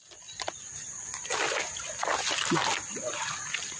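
A steady high-pitched insect drone, with a few short rushing bursts and brief low grunts in the middle.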